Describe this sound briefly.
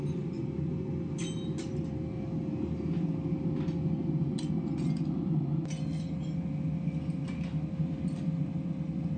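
Steady roar of a fired metal-melting furnace.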